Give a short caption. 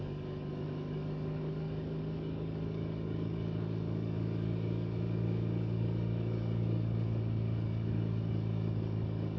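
Motorcycle engine running at motorway cruising speed.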